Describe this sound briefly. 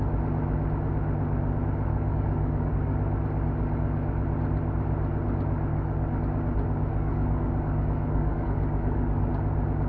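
UL Power aircraft engine and propeller of a Van's RV-7 idling steadily on the ground, heard from inside the cockpit.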